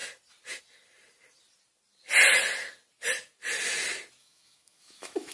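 A woman sneezing: a couple of quick, faint intakes of breath, then a loud, sudden sneeze about two seconds in, followed by shorter breathy sounds.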